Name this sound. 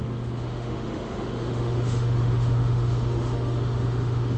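ventilation fan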